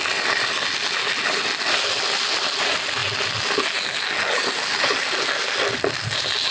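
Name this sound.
frying meat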